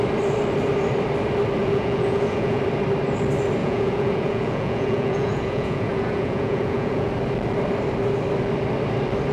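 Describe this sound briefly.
Singapore MRT train running at steady speed, heard from inside the carriage: an even rumble of wheels on rails under a constant humming tone. Faint brief high squeaks come and go.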